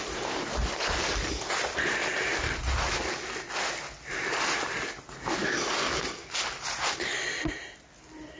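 Flying insects, mosquitoes and flies, buzzing around the walker, over his footsteps on a forest trail. One buzz comes close and wavers in pitch near the end, just after a sharp snap.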